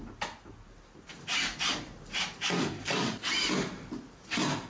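Cordless drill/driver driving screws into a plywood wall in a quick series of short bursts.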